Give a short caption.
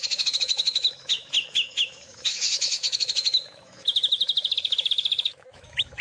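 Recorded songbird calls spliced into a tutor track for training songbirds, made of harsh, fast 'shooting' notes.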